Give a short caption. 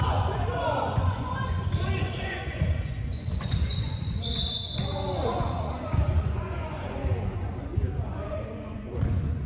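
Basketball game in a large gym: a basketball dribbled and bouncing on the hardwood court with repeated thuds, under players' voices and shouts that echo in the hall.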